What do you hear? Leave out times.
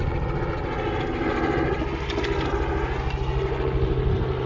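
A motor running steadily with a droning hum.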